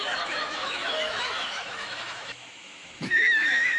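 Several men laughing and chuckling together, with a little talk mixed in. After a short lull about three seconds in, a sudden loud, steady high-pitched tone with a slight waver takes over to the end.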